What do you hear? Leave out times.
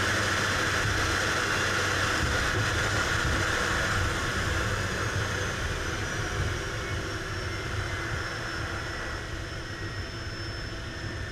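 Turboprop engine and propeller of a PAC Cresco heard from inside the cockpit during a low approach over a grass airstrip: a steady drone and hiss that gradually quietens.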